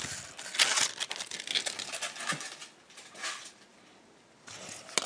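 Close handling noise: irregular rustling and crinkling with small clicks and knocks, easing off about three and a half seconds in and picking up again near the end.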